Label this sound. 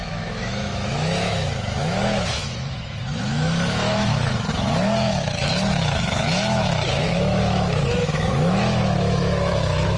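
offroad buggy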